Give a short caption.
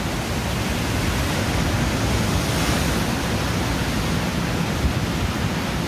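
Ocean surf breaking and foaming over a rocky shore.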